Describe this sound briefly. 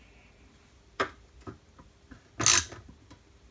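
Aluminium box-section parts knocked and clinked together by hand as a spacer block is pushed up flush against the beam. A few sharp metal knocks.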